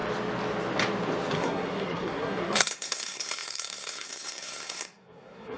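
MIG welder making a short tack weld on steel: the arc starts with a sharp crack about three seconds in, crackles and sizzles for about two seconds, then cuts off suddenly.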